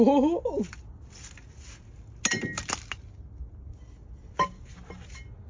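A short wordless vocal sound with a bending pitch, then a few sharp clinks and knocks of hard objects about two and a half seconds in, with one more click near the end.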